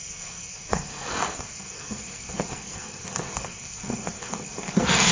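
A cardboard box being opened by hand: a small click and a soft rustle about half a second in, then a loud scraping rip of the flaps being pulled open near the end.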